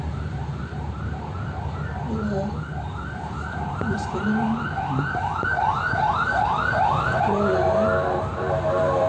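Emergency vehicle siren in a fast yelp, rising and falling about two to three times a second, growing louder toward the end.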